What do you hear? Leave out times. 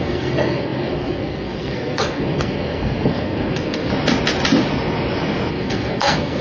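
Plastic drawers of a storage unit clacking and rattling as a toddler pulls and handles them: a scatter of sharp knocks.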